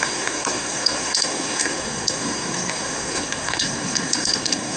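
Katadyn Vario pump water filter and its plastic hoses being handled while the hoses are fitted: scattered light clicks and crinkles, with one sharper click about a second in.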